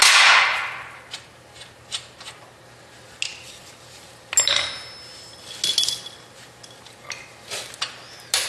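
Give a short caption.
Hammer on the steel front spindle of a 1930 Model A Ford.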